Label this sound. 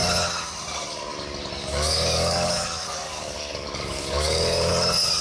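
brush cutter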